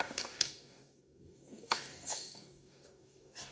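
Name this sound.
cutlery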